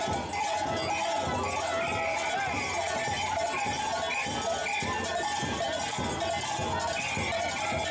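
Many small bells ringing over and over in a quick, steady rhythm, with crowd voices beneath.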